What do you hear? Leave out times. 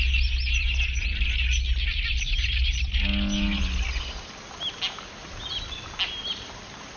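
Outdoor bird sounds in two parts.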